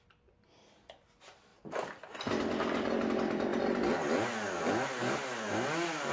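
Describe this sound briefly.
A Poulan Pro 46cc two-stroke chainsaw: a few light clicks and knocks.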